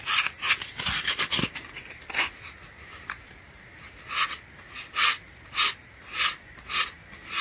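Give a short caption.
Sandpaper rubbed back and forth over the scuffed foam of a Yeezy Foam Runner, sanding down the torn, raised foam along the damaged strip.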